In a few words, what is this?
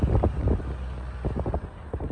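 wind noise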